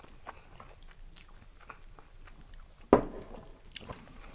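Close-miked chewing of homemade pizza: wet mouth clicks and lip smacks in a steady, quick rhythm of several chews a second.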